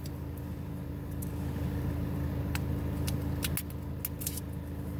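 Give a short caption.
Steady low hum of a car idling, heard inside the cabin, with scattered sharp clicks and crackles from a plastic iced-coffee bottle being handled and its cap twisted.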